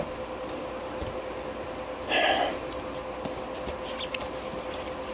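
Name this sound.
DVD case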